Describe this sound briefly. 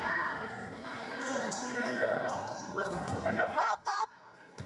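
A basketball dribbling on a hardwood gym floor, with players' and spectators' voices echoing through a large hall.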